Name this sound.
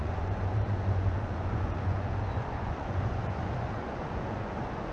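road traffic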